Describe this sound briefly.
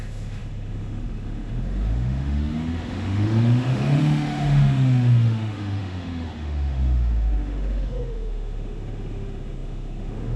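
2015 Alfa Romeo Giulietta 1.4-litre four-cylinder petrol engine idling.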